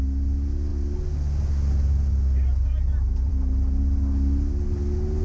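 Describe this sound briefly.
Race car engine heard from inside the stripped, caged cabin, running at low road speed.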